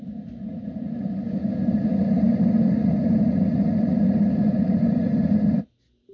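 Letsfit sleep sound machine's speaker playing a steady noise track heavy in the bass, growing louder over the first two seconds as the volume is turned up, then cutting off suddenly near the end, followed by a short beep.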